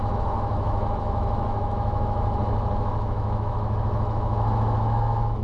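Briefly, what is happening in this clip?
Ural logging truck's YaMZ-238 V8 diesel running steadily while driving, heard close up from the hood.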